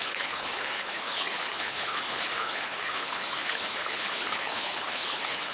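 Collared peccaries rooting in dry leaf litter: a few sharp crackles and clicks, the loudest a bit under half a second in and about three and a half seconds in, over a steady hiss and a thin constant high whine.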